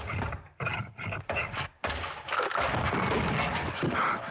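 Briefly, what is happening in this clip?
Stepladder being handled, set down and climbed.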